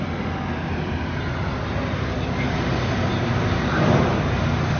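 Steady road-traffic noise that swells to a peak about three and a half seconds in, as a vehicle passes.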